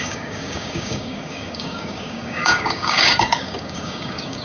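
Stainless steel bowl and steel plate clanking as curry is tipped out onto the plate: one sharp metallic clink with a brief ring a little over halfway through, then a second of lighter knocks and scraping.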